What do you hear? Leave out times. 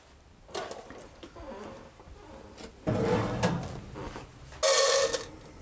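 Kitchen clatter of a saucepan and utensils.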